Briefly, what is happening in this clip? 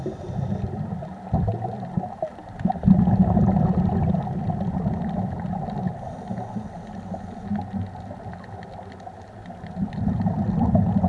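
Scuba diver's regulator breathing heard underwater.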